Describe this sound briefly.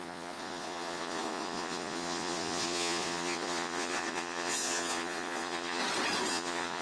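Perley Thompson 900-series New Orleans streetcar approaching and passing close by, its steel wheels clattering over the rails. The clatter builds to its loudest as the car goes past.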